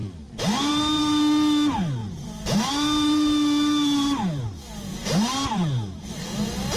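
Air-powered die grinder with a small wire brush, triggered in about five bursts. Each burst spins up to a steady whine and winds back down, and two of them run about a second and a half. The brush is scrubbing the aluminium condenser fin clean so the solder will stick.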